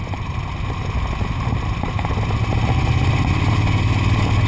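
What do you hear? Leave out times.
1976 Moto Guzzi Convert's air-cooled V-twin running under way on a dirt road.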